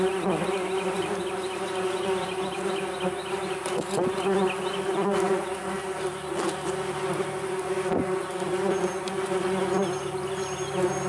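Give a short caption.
Many yellowjackets buzzing at their ground nest, a steady overlapping drone of wings, with sharp ticks now and then.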